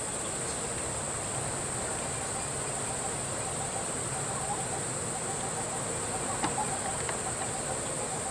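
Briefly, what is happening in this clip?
Steady high-pitched drone of insects.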